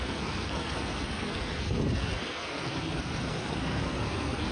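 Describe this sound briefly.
Heavy downpour and rushing floodwater, a steady loud wash of noise.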